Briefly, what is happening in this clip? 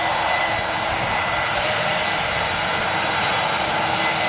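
Jet engines of a Qatar Airways Airbus A330 running steadily at low taxi power: an even rush with high steady whines on top and no rise in thrust.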